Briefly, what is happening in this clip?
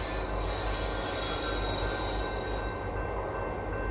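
Freight train rolling along the rails with a steady low rumble.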